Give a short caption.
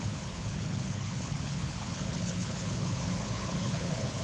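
Steady wind rumble buffeting the camera microphone, a low noisy roar with no distinct events.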